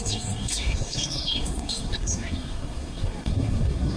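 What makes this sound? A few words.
bird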